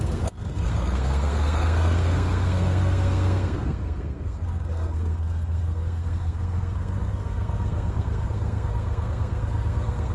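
1956 Cessna 172's six-cylinder Continental O-300 engine, heard from inside the cockpit, catching on a cold start: a short dip about half a second in, then it runs fast and loud before being throttled back about three and a half seconds in to a steady lower idle.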